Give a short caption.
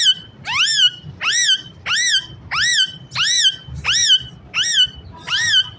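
Rose-ringed parakeet calling: a few soft chirps.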